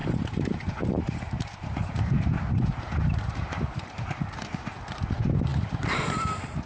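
Hoofbeats of a horse cantering on a sand arena surface, dull low thuds in a running rhythm, with a brief hiss about five and a half seconds in.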